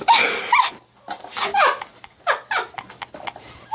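Small puppy whimpering and yelping in a string of short, high cries that bend in pitch, several a second.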